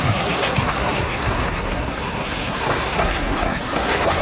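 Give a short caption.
Water rushing and splashing in the bow wave and wake of a passing container ship.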